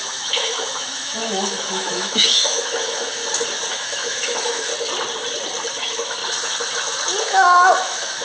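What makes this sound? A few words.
water tap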